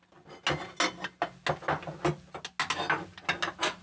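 A Shure SLX-D wireless receiver and its metal rack-mount brackets being handled and shifted on a wooden tabletop: a run of irregular clicks and knocks.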